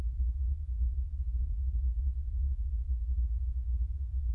Olancha, CA, USA - Telephone Pole with Aeolian Phenomena
Metabolic Studio Sonic Division Archives:
Headphones required. Telephone pole vibrating its fundamental frequency in aeolian fashion from wind blowing across lake. Very low frequency. Recorded with contact mic attached directly to telephone pole.